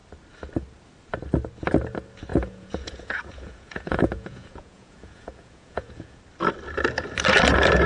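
Footsteps crunching through dry fallen leaves: a few separate steps, then a louder, denser stretch of crunching and rustling lasting about two seconds near the end.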